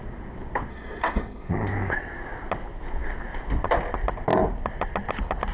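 Handling noise from a handheld camera being moved about: irregular clicks, knocks and rustling, with one louder knock about four and a half seconds in.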